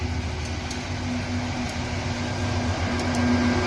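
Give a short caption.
Diesel-electric freight locomotives running past close by, a steady engine drone joined by wheel and rail noise that grows louder as they pass.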